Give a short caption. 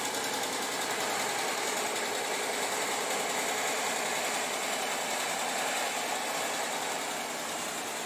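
Multi-head Shengming embroidery machine running, its needles stitching in a rapid, steady mechanical clatter.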